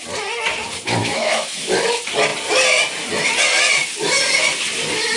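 Pigs grunting as they feed with their snouts in metal bowls of wet feed.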